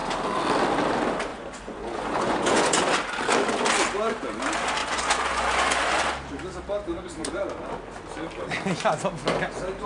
Carinarnica, Nova Gorica, Slovenija - Carinarnica
Posneto pred Carinarnico po koncu prvega dne delavnice.
Gorizia GO, Italy, 5 June 2017, ~19:00